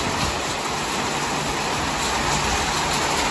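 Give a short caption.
Small hail and heavy rain pelting down in a steady, dense roar.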